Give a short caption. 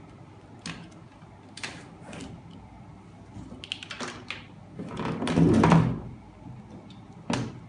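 Plastic cases of 12 V sealed lead-acid batteries being handled and shifted on a rubber mat.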